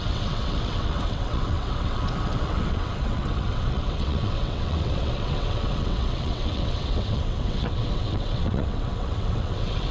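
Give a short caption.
Steady wind rush and buffeting on the microphone of a camera riding along on a moving road bike, a constant low rumble with no break.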